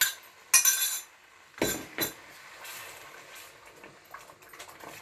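Water tipped from a glass bowl into a pan of cooked spice paste and stirred in with a wooden spatula. There is a short splash about a second in, then glass clinks and two knocks around two seconds in, then faint stirring.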